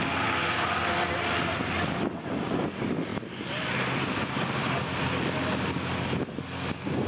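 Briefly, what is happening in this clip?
Farm tractor's diesel engine running steadily under heavy load as it drags a weighted tractor-pulling sled.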